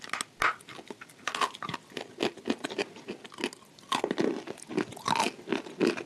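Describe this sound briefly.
A person chewing a hard, dry piece of edible clay with the mouth closed, crisp crunches and clicks in quick runs with short pauses between.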